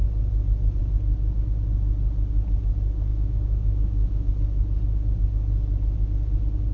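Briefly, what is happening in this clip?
Skoda Octavia A5's 1.6 CHGA petrol engine idling at a standstill, heard from inside the cabin as a steady low rumble with a faint steady hum above it. This is the unexplained noise the owner is trying to identify.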